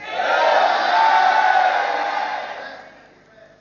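A church congregation cheering and shouting together, swelling about half a second in and dying away by about three seconds.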